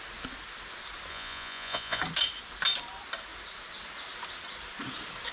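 A few sharp clicks and knocks about one and a half to two and a half seconds in, from kindling and a lighter being handled at a small fire lay, over a steady background hiss. Faint high chirps of a bird come in about three and a half seconds in.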